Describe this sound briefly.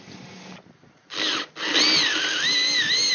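A steel wood chisel being struck in quick bursts of sharp, clinking blows, chopping a pocket out of a hardwood slab.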